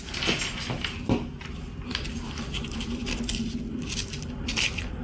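Boning knife worked around the bone inside a lamb leg, with the meat being handled: faint small scrapes and clicks, and one sharper click about a second in.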